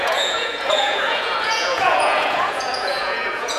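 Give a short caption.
Youth basketball game in a gym: a ball bouncing on the hardwood floor, scattered knocks and shoe noise, and the voices of players and spectators echoing in the hall.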